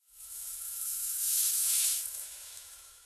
water sea spray H07
A hose spray nozzle spraying while passing the mic. Can be used as sweetener for sea spray hitting the deck of a ship.
hose, nozzle, sea-spray, ship, spray, water